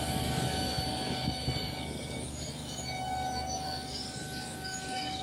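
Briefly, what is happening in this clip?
Table saw running with its blade tilted, crosscutting an angled end on a wooden board fed with a miter gauge.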